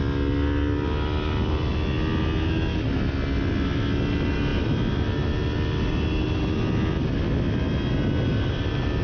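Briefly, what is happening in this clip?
2020 Kawasaki Ninja 400's parallel-twin engine idling.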